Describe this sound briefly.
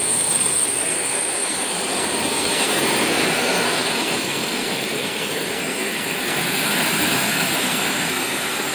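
Passenger train arriving on an electrified line. The rolling noise builds as it approaches.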